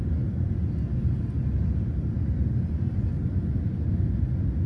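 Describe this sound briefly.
Steady low rumble of an airliner cabin in flight: the jet engines and rushing air heard through the cabin window.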